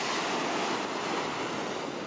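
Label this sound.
ocean waves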